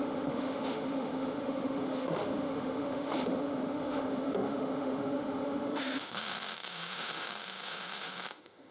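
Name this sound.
welder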